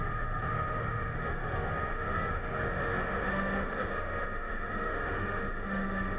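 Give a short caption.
Honda VFR800's V4 engine running at a steady road speed as the motorcycle is ridden, heard from a camera mounted on the bike. The engine note rises and falls slightly a few times with the throttle.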